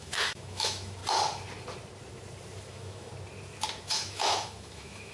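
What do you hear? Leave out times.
Caulking gun clicking as its trigger is squeezed and released to push out gap filler.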